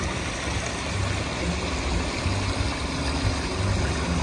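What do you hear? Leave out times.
Small woodland stream flowing and trickling steadily over rocks.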